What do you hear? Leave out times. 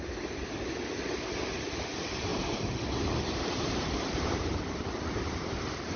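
Rough sea surf breaking and splashing over shoreline rocks, a continuous wash of waves and foam.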